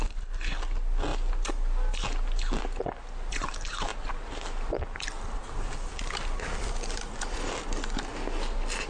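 Shaved ice dusted with matcha powder being bitten and chewed in the mouth: a dense, irregular run of sharp crunches and crackles.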